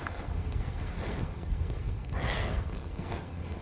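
Two soft puffs of breath blown gently onto a butterfly's abdomen to make it open its wings, about a second in and again a second later, over a faint low rumble.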